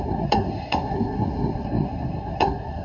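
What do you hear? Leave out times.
Hammer nailing a wooden board to a wooden post.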